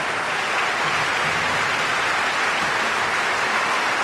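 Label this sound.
applause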